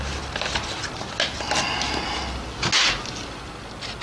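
Handling noises from small parts during motorcycle brake work: a few light clicks, then a brief louder knock about three seconds in.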